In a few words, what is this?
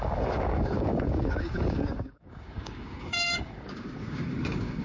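car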